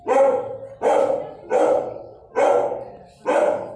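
A dog barking repeatedly in a tiled shelter kennel: six loud barks, roughly one a second, each echoing off the hard walls.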